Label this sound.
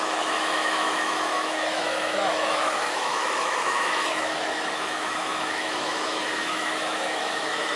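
hair dryer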